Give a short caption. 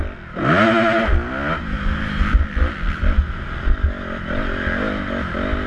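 Motocross bike engine heard from the rider's helmet camera, revving up and down in repeated rising sweeps under hard acceleration, with wind buffeting the microphone.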